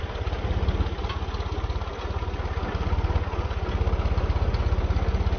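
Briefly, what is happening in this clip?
Wind buffeting a phone microphone in open country.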